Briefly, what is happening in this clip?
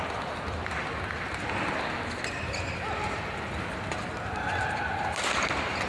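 Badminton rally: sharp racket strikes on the shuttlecock.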